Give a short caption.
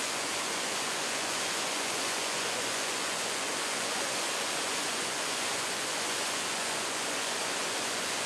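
Steady, loud rush of white water pouring through a rocky waterfall.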